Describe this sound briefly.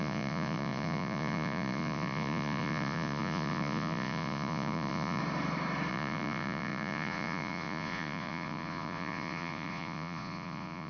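DB class 218 diesel-hydraulic locomotive's MTU 12-cylinder TB11 engine running steadily at a standstill, its sound easing off gradually.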